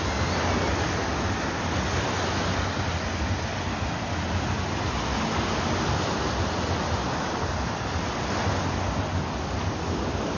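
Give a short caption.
Small ocean waves breaking and washing up a sandy shore in a steady surf wash, with wind buffeting the microphone as a constant low rumble.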